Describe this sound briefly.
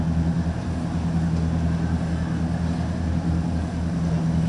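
Inboard boat engines running steadily at slow cruising speed, a low even drone that swells and eases slightly.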